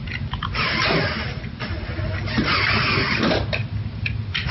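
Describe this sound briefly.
Small electric motors and plastic gears of a remote-controlled LEGO truck whirring in stop-and-go spurts, the pitch rising and falling as it drives and steers, with a few sharp clicks. The steering is run by a plain DC motor through a slipping friction clutch.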